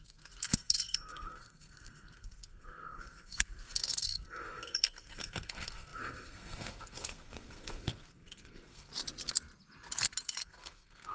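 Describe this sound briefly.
Metal climbing gear on a harness, carabiners and protection, jingling and clinking irregularly as the climber moves up the rock.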